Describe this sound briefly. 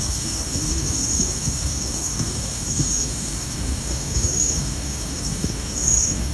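Insects, most likely crickets, chirping in a steady, faint, high-pitched chorus.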